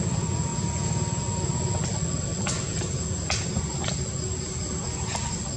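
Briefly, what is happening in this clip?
Steady high-pitched drone of forest insects, with a few sharp clicks scattered through it.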